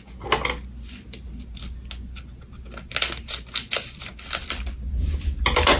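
Small clicks and rustles of craft supplies being handled on a wooden table, then a pair of scissors snipping open a small plastic bag of diamond painting drills near the end.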